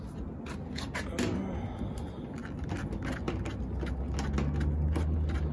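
Hand Phillips screwdriver turning out the screws that hold a washing machine's water inlet valves: a string of small irregular clicks and metal scrapes. A low steady hum comes up in the second half.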